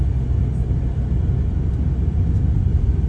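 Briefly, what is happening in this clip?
Car driving along a paved road, heard from inside the cabin: a steady low rumble of engine and tyres on the road.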